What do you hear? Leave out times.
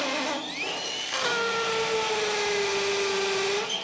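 Cordless drill running hard under load in four long runs with short stops between them.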